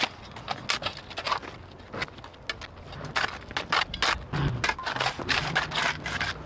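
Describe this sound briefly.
Concrete mix being packed around a fresh gate post.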